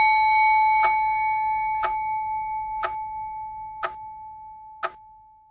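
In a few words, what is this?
clock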